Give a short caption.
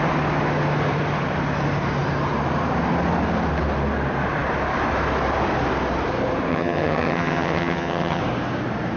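Street traffic on a busy city boulevard: cars and other vehicles passing with a steady hum of engines and tyres, the sound changing abruptly a few times as the shots change.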